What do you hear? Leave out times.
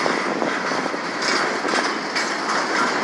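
Boxcars of a freight train rolling past close by: a steady noise of steel wheels on rail, with scattered clicks as the wheels cross rail joints.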